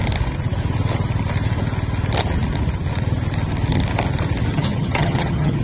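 Small motorbike running along a dirt track, a steady low rumble with a few sharp clicks and knocks.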